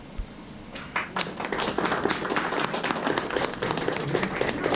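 A small audience applauding by hand, the clapping starting about a second in.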